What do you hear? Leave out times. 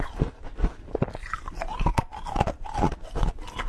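Hard frozen ice pieces being bitten and chewed close to a lapel microphone: a dense, continuous run of sharp cracks and crunches.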